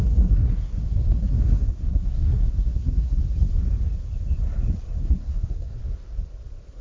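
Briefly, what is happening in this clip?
Wind buffeting the microphone.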